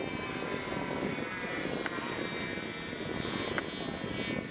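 Radio-controlled model airplane engine running at high revs: a steady, high-pitched buzz with slight shifts in pitch. Two short sharp clicks sound about two and four seconds in.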